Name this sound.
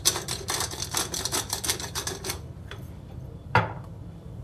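pepper grinder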